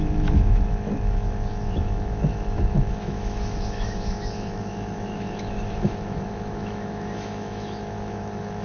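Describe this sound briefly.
Steady electric hum of a bass boat's bow-mounted trolling motor over a low rumble, with a few light knocks.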